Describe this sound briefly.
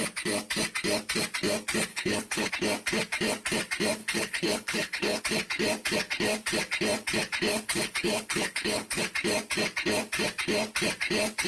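Briggs & Stratton single-cylinder engine converted to a steam engine, running on compressed air.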